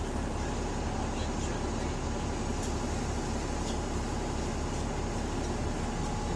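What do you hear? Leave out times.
Double-decker bus's diesel engine running under way, heard from inside the cabin.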